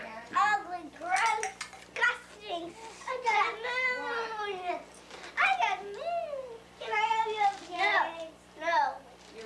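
Young children's high-pitched voices chattering throughout, in short bursts with rising and falling pitch.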